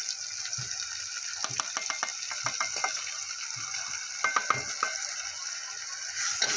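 Tomato-and-onion masala sizzling steadily in hot oil in a pan as spice powders and pastes go in, with a run of light clinks from a steel spoon. Near the end the sizzling grows louder as the spoon starts stirring the spices through.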